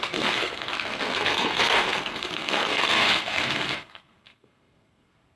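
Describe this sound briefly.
Plastic packaging crinkling and rustling as a parcel is opened by hand.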